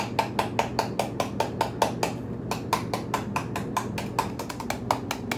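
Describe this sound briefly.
Knife blade repeatedly chopping into a whole green mango held in the hand, shredding it.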